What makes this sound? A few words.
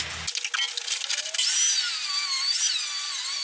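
power tool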